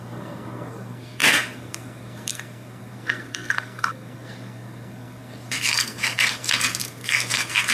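A single sharp crack of an egg being cracked about a second in, a few light clicks, then a hand salt grinder being twisted, a fast dry clicking grind in two bursts near the end.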